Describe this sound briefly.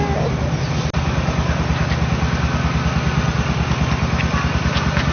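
A small engine running steadily with a rapid, even putter.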